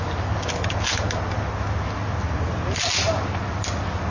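Sharp metallic clicks of a pistol being handled at the make-ready, with a louder short rasp about three seconds in and a single click shortly after.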